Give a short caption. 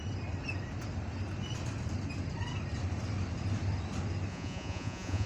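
Double-stack intermodal well cars rolling past close by: a steady low rumble of steel wheels on the rails, with faint short squeaks scattered through it.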